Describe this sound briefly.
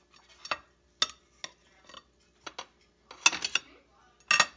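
A metal table knife clinking against a ceramic plate as slices of banana bread are cut and served: a dozen or so sharp, irregular clinks.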